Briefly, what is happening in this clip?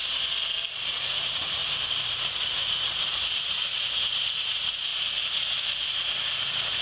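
Several portable bandsaw sawmills running at once: engines and blades cutting logs, a loud steady din with a high whine over a low engine rumble.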